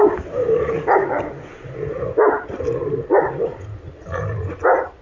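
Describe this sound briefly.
A dog barking faintly.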